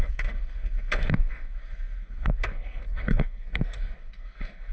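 Airsoft gunfire: a string of sharp, irregular cracks and clicks, some in quick pairs.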